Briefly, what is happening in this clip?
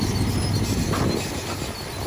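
Dump truck's diesel engine running steadily while its bed tips, with rocks and soil tumbling out of the bed in many clatters.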